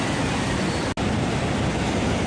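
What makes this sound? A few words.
waves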